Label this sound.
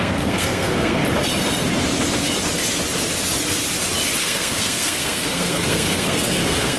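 train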